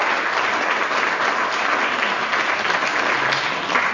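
Audience applauding, steady dense clapping throughout.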